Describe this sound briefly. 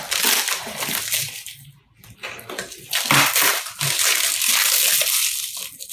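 Plastic stretch wrap crinkling and tearing as it is pulled off a cardboard box by hand, in irregular rustling bursts with a few sharp cracks.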